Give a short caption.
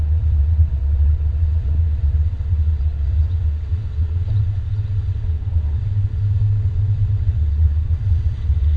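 Steady low rumble of a motorboat under way, with a faint steady whine above it.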